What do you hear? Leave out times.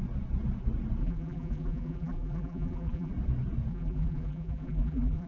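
Steady low rumble of background noise picked up by the recording microphone, cutting in suddenly out of silence.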